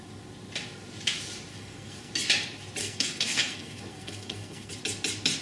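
Flexible painting knife scraping and clicking on the palette in short strokes, mixing oil paint. The strokes start about half a second in and come quicker in the second half.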